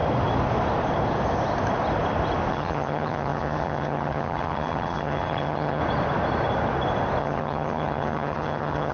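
Steady outdoor rumble of urban traffic. A thin, very high whine joins it from about five and a half seconds in and stops about three seconds later.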